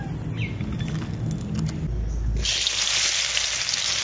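Frying in mustard oil in a wok: a soft sizzle while dried red chillies are stirred, then a loud, steady sizzle starting about two and a half seconds in as sliced onions fry in the hot oil.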